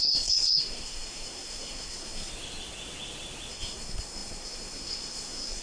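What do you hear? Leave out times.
A small woodland stream running steadily.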